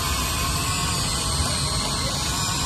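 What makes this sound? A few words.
RC excavator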